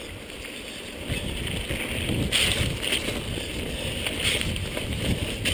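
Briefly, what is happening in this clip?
Mountain bike riding fast down a gravel forest trail: tyre roar on the gravel with the bike rattling, plus a couple of sharp clacks.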